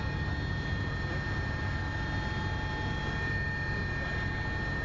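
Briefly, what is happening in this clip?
Agusta A109S Grand helicopter in flight, heard from inside the cockpit: a steady, loud blend of twin-turbine whine, with several constant high tones, over the low rumble of the rotor.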